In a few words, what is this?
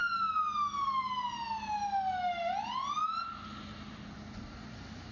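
fire engine siren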